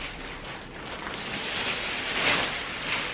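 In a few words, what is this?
crib mattress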